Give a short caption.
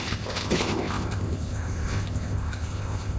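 Young Presa Canario dogs eating from a pile of raw chicken heads: wet chewing and smacking, over a steady low rumble.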